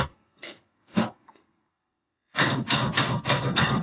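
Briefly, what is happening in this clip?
1960s Smith Corona Skyriter manual portable typewriter being typed on.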